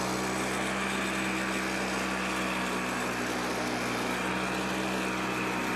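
Two-stroke engine of a Flymo petrol hover mower running steadily at constant revs while the mower hovers on the grass.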